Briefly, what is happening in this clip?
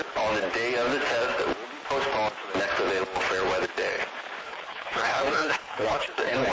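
A weather radio broadcast: a voice reading a forecast, heard through a radio receiver with a noisy hiss between phrases.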